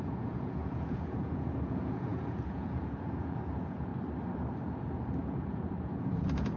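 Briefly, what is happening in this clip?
Steady low rumble of road and engine noise inside a moving car's cabin.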